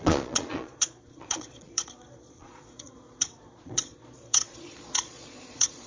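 A series of sharp ticks, roughly two a second with a pause of about a second and a half near the middle, after a louder knock right at the start.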